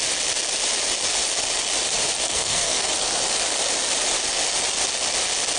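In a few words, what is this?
frying pan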